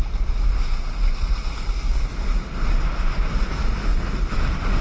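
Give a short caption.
Wind buffeting a head-mounted GoPro action camera, with a steady hiss of snow scraping underfoot as the rider slides down a groomed slope.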